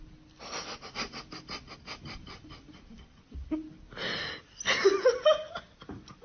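A person laughing breathily: a quick run of short snickers, then a sharp breath and a louder, voiced laugh about four and a half seconds in.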